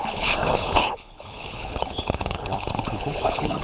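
Paddles dipping and pulling through calm river water beside an inflatable canoe, with small splashes and drips. There is a brief lull just after a second in.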